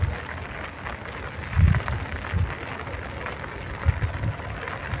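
Gentle rain falling, a steady hiss, with a few short low thumps, the loudest about two seconds in.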